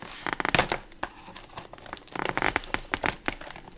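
Tape being peeled and torn off a toy playset box, with crinkling of the packaging in irregular crackles and ticks and a longer stretch of rustling about halfway through.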